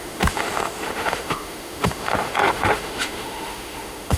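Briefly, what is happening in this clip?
A small wooden-handled spade chopping down into grassy soil again and again.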